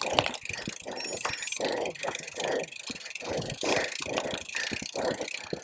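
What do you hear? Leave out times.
Mountain bike clattering over a rough trail: a dense run of irregular knocks and rattles from the bike, over tyre noise.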